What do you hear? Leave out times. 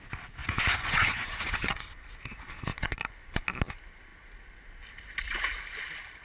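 River water sloshing and gurgling around a GoPro in its waterproof housing, with sharp knocks and clicks as the housing is handled against rocks and dipped under the surface.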